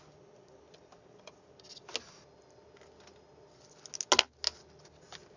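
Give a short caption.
A few light clicks and taps of a steel rule and pen being handled.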